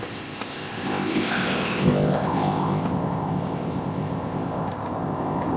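Engine of a motor vehicle running nearby: a steady low hum that grows louder about half a second in and then holds.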